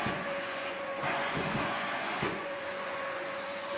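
Vacuum cleaner running: a steady whine over the rush of air through the hose.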